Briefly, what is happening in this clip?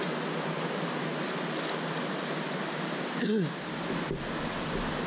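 Mountain river rushing over boulders in rapids, a steady full rush of white water.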